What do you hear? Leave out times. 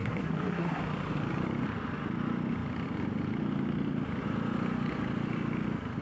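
Motorcycle engine running under way, its pitch rising and falling.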